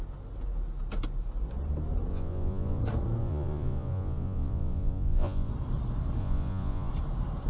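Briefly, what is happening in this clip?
Car engine and road noise heard from inside a moving car.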